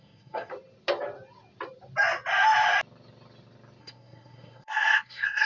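A rooster crowing twice, loud and drawn out: the first crow stops abruptly, and the second falls in pitch at its end. A few sharp clicks come before the first crow.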